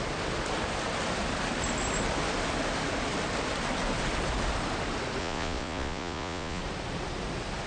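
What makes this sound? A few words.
stream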